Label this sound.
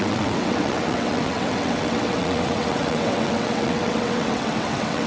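bus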